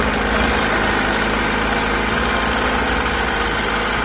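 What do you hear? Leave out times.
Kioti CK22 compact tractor's diesel engine working under load as it drags a heavy log through deep snow.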